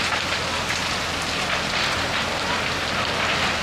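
Large burning shed crackling and popping, with many small sharp cracks over a steady rushing noise.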